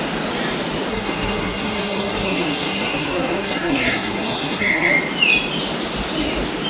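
Small birds chirping in short scattered calls, mostly in the second half, over a steady outdoor background hiss.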